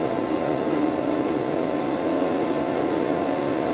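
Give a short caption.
Jet airliner's engines heard inside the passenger cabin during the climb after takeoff: a steady drone with several held tones.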